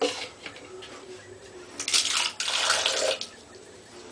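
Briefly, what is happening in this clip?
Water splashing and pouring in a bathtub.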